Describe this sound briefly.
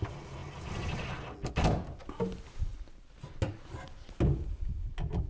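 Scattered knocks and thumps of wood and tool being handled.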